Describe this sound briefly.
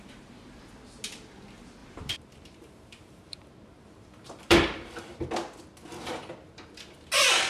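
Kitchen cabinet doors and drawers being opened, shut and rummaged through.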